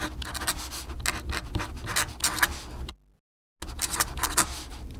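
Fountain pen nib scratching across paper in quick cursive strokes, faint. The writing breaks off for about half a second a little after three seconds in, then resumes.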